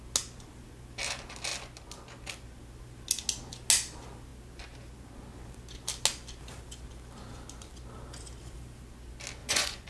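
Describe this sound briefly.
Lego plastic pieces clicking as they are pressed together and handled, in scattered sharp clicks.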